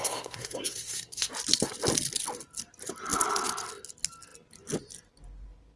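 Hands handling a wristwatch's metal link bracelet close to the microphone: scratchy rustling with scattered light clicks, stopping about five seconds in.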